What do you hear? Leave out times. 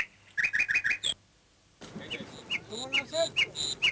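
Small birds chirping in series of short, sharp, falling calls.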